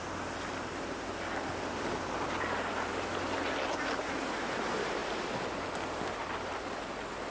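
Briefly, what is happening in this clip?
Sea surf washing against a rocky shore, with wind buffeting the microphone.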